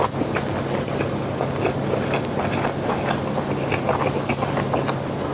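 A person chewing a mouthful of food with mouth closed, picked up close by a lavalier mic: soft, irregular wet clicks and smacks over a faint steady low hum.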